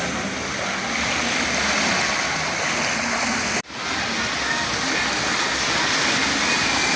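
Small sea waves washing steadily onto a pebble beach. The sound drops out abruptly for a moment about three and a half seconds in and then resumes.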